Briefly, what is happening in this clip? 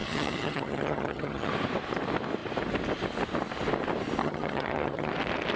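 Boeing 777-300ER's GE90-115B jet engines running at low power as the airliner taxis, a steady rushing whine.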